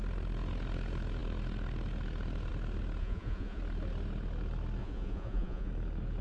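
Cessna 172's piston engine and propeller running steadily as the plane taxis on the ground.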